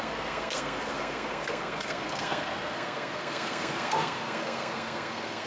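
Meat cleaver striking a wooden chopping block a few times, sharp knocks and light metallic clinks, the loudest chop about three and a half seconds in, over steady street traffic noise.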